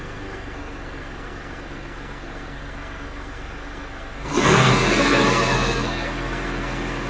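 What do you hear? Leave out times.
Kioti NS4710 tractor's diesel engine idling and revving up whenever a hydrostatic drive pedal is pushed, the linked pedal kit raising engine speed with the pedal.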